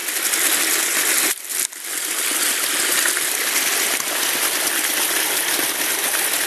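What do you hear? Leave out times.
Steady rush of water flowing at a beaver dam.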